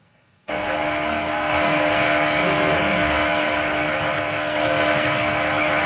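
A loud, steady buzzing noise with several fixed pitches in it, cutting in abruptly about half a second in after near silence.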